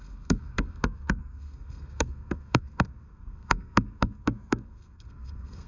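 Hammer striking a wooden brace, knocking it into place against the board formwork: sharp wooden knocks in three quick runs of about four blows, stopping about four and a half seconds in.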